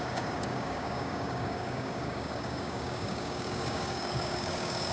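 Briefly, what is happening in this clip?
International Harvester 1486 tractor's turbocharged six-cylinder diesel engine running steadily at low speed.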